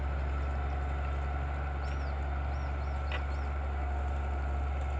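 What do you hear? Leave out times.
Valtra 1780 tractor's diesel engine running steadily under load while ploughing.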